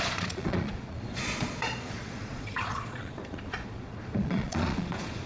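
Kitchen crockery clinking and knocking a few times, with a short pour of coffee into a mug.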